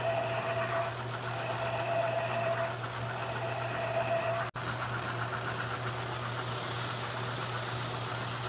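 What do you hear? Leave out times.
Lathe running with a steady low motor hum as it turns a poplar dowel into a handle.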